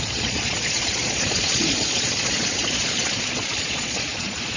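Flour-coated chicken pieces deep-frying in plenty of hot oil: a steady sizzle with fine crackling from the bubbling oil.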